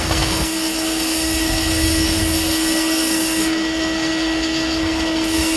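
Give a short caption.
Electric grinder running with a steady hum.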